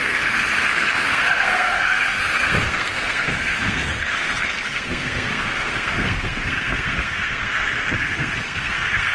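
Mountain bike rolling fast along a dirt track: steady tyre and wind noise on the microphone, with irregular low thumps and rattles as the bike goes over bumps.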